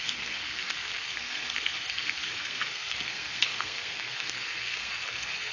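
Fatty pork pieces frying in a nonstick pan: a steady sizzle with scattered small spits and one sharper pop about three and a half seconds in, as the fat renders out into oil.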